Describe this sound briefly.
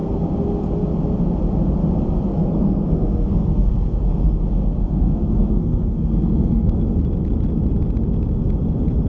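Airbus A319's jet engines spooling up to takeoff thrust, heard from inside the cabin.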